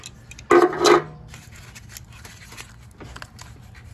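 Hands pulling and twisting a stuck old rubber PCV hose off its valve: a few small clicks, then two loud rubbing scrapes about a second in, then faint handling clicks. The hose is tight on the fitting.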